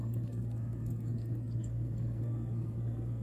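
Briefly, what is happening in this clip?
Whiskey poured from a bottle over a large ice ball in a glass tumbler, under a steady low hum.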